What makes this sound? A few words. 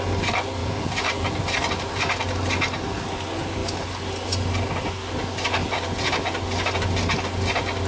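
wrench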